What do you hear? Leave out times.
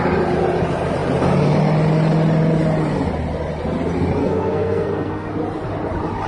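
Diesel engine of a wheel loader working hard as it pushes snow with its front bucket.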